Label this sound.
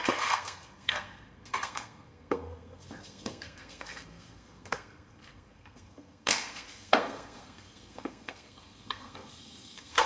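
impact wrench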